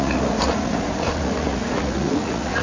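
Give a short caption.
Biting and chewing a slice of fire-brick-oven pizza close to a clip-on microphone, with crisp crunches from the charred crust and wet mouth sounds.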